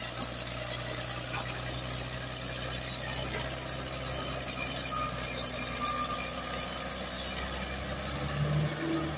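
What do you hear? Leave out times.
Caterpillar D6D bulldozer's diesel engine running steadily as the dozer pushes wet clay.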